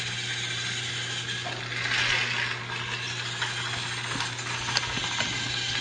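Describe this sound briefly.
Motorized toy train's small motor and plastic gears running steadily with a fine clicking.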